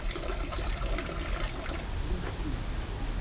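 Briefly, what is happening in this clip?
Spring water trickling and splashing into a small stone pool.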